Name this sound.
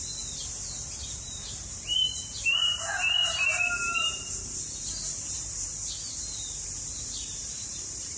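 songbird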